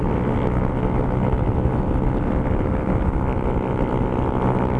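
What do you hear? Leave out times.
Honda CG Fan 150's single-cylinder four-stroke engine, fitted with a Torbal Racing aftermarket exhaust, running steadily under way.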